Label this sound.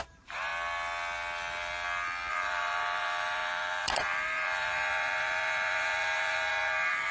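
hair clippers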